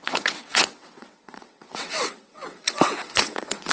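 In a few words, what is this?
clicking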